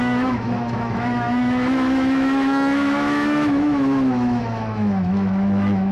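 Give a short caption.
Honda Civic Type R's four-cylinder race engine at full throttle, heard from inside the caged cabin. It revs high and climbs through the gears, with sharp drops in pitch at each upshift.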